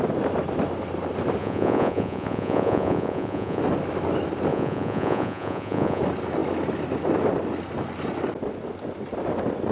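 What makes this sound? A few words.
excavator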